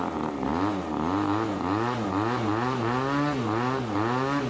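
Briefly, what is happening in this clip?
DLE 20cc single-cylinder two-stroke gas engine on a model aircraft, running with its propeller.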